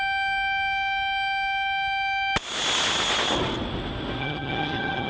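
A Harpoon anti-ship missile launched from a destroyer's deck canister launcher. A steady warning tone sounds first; about two and a half seconds in the booster fires with a sharp crack and a loud hissing blast, which settles into a rumble as the missile leaves.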